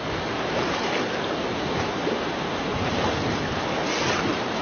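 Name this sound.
wading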